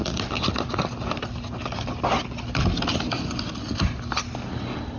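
Clear plastic sleeve rustling and crinkling as a paper booklet is slid out of it by hand, with many small ticks and scratches. Two sharper taps stand out, about three seconds in and again a second later.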